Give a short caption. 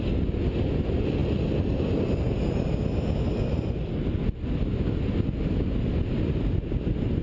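Wind rushing over the microphone of a camera mounted on a hang glider in fast flight, a steady deep buffeting.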